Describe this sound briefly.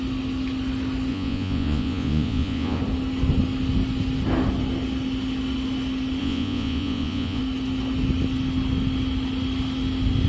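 A steady rushing hiss.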